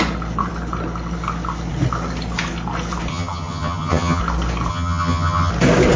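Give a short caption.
Single-serve pod coffee maker brewing into a mug.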